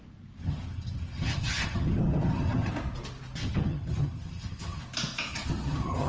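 Knocks, thumps and scraping as a heavy ceramic Belfast sink is lifted out and handled against a wooden kitchen base unit. The loudest thump comes about two seconds in and a second one near four seconds, with rough scraping near the end.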